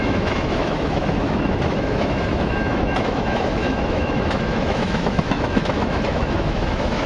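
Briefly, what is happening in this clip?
Freight train of autorack cars rolling past at speed: a steady rumble of steel wheels on rail, with light clicking over the rail joints and a faint steady high whine above it.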